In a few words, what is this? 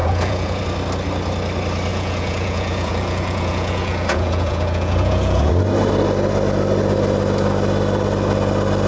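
boat engine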